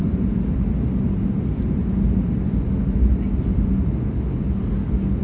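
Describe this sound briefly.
Cabin noise of an airliner taxiing with its jet engines at idle: a steady low rumble with a constant hum, and a few faint ticks.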